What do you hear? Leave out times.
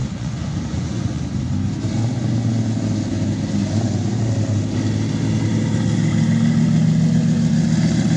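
Street cars' engines rumbling at low speed as they drive past one after another.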